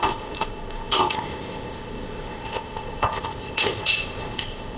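Scattered sharp metallic clicks and clinks of a socket wrench and a sprocket holding tool on a camshaft sprocket bolt as it is loosened, over a steady faint hiss.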